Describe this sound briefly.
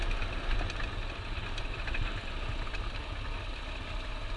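Dual-sport motorcycle engine running steadily while riding over a gravel track, under heavy wind rumble on the onboard camera's microphone.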